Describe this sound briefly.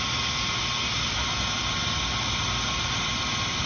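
Finetech Fineplacer Core BGA rework station's air system running: a steady hiss with a high whine.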